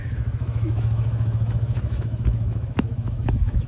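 Steady low rumble of road traffic, with wind buffeting the phone's microphone and a couple of sharp clicks near the end.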